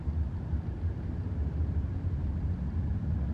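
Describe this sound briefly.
Steady low outdoor rumble with a faint hiss above it and no distinct events.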